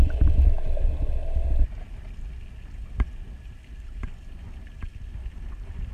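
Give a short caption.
Muffled underwater rumble of water moving around a GoPro housing as a spearfisher swims up with a speared dentex, broken by many sharp knocks and clicks from the fish, spear shaft and gun being handled.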